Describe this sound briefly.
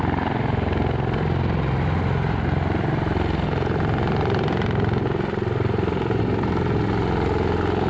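Bell Boeing MV-22B Osprey tiltrotor flying overhead in helicopter mode, nacelles tilted up for landing: a deep beat from its two large proprotors over the hum of its two turboshaft engines, steady and loud.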